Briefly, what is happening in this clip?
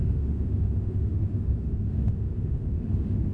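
Steady low roar inside the cabin of an Airbus A340-300 climbing out after takeoff: its four CFM56 engines and the rush of air over the airframe.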